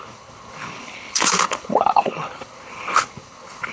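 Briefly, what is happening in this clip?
Light clicks and knocks of a small plastic toy figure being handled and set down on a laptop lid.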